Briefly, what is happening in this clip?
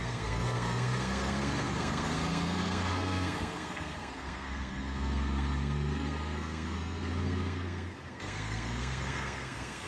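Heavy trucks going by, their diesel engines pulling and rising in pitch in repeated steps as they go up through the gears.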